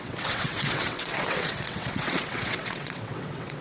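Footsteps crunching through dry grass and brush, with irregular faint rustles and crackles that thin out toward the end.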